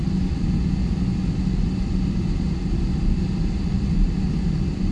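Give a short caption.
Steady airliner cabin noise during a night taxi: the jet engines run at low thrust with a steady low hum and rumble.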